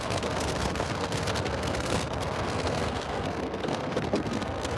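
Steady wind noise on a phone microphone filming from a moving vehicle, with the vehicle's road and engine noise underneath.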